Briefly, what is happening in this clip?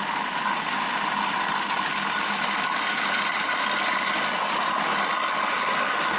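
Cuisinart food processor motor running steadily, its blade mixing a thick peanut sauce of peanut butter, soy sauce, lime juice and hot water.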